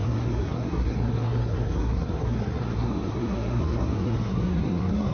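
Steady low motor rumble with a hum, the hum growing louder about four seconds in.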